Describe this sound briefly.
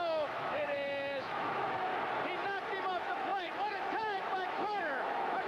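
Speech.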